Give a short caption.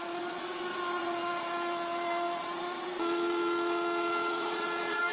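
Table-mounted router with a straight bit running at a steady high whine while plywood is fed past it along the fence.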